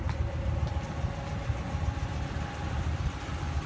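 Steady low background rumble with a faint hum, and one light click just after the start.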